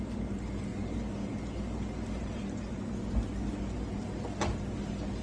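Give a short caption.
Seafood locrio (rice) simmering in a wide pan on a gas stove as its last liquid cooks off: a steady bubbling hiss.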